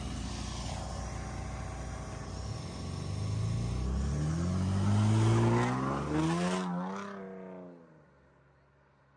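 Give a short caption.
Car engine accelerating hard.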